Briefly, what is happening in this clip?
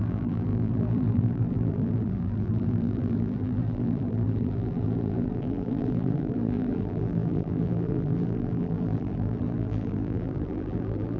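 A low, steady drone of deep tones that shift slowly.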